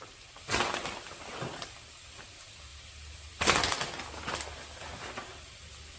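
Plastic bag of grated cheese crinkling twice as cheese is shaken and pinched out of it: one rustle about half a second in and a louder one near three and a half seconds in, each dying away over about a second.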